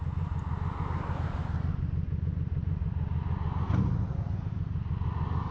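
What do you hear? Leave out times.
Honda Shadow cruiser's V-twin engine running steadily on the road, with a heavy low rumble throughout.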